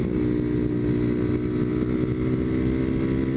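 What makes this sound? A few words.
motorcycle engine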